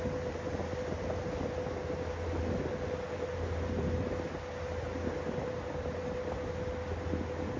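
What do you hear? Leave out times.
Boat under way: its engine runs steadily with a low rumble and a steady hum, over an even rush of water and wind.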